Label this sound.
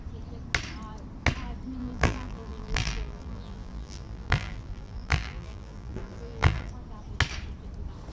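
knocking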